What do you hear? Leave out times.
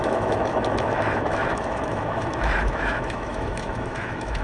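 Underwater ambience picked up through a GoPro's waterproof housing: a steady muffled wash with many faint clicks and crackles scattered through it.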